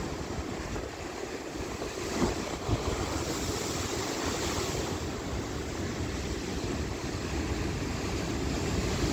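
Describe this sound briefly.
Rough sea surf breaking and splashing over shoreline rocks, a continuous wash of waves and foam.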